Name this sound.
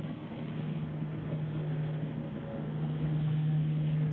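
hum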